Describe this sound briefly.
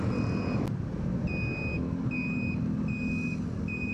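Motorcycle engine running in stop-and-go traffic, its pitch rising and falling as it speeds up and slows down.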